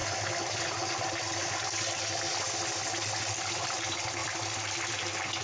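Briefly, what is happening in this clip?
An egg sizzling as it fries in a little hot oil in a kadai: a steady hiss with scattered crackles and pops.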